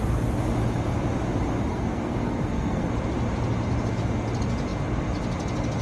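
JR 211 series electric train standing at the platform, giving off a steady low hum.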